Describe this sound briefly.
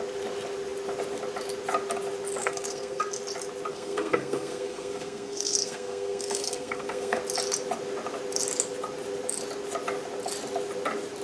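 A tap being turned by hand with a T-handle wrench to cut threads in metal: faint scattered clicks and short squeaks as the tap cuts. A steady low hum runs underneath.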